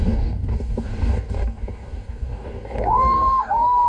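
Wind rumbling on the camera microphone, then about three seconds in a long, high-pitched two-part whoop from a person, held for over a second before falling away.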